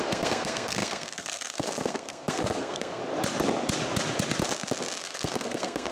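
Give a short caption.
Aerial fireworks display.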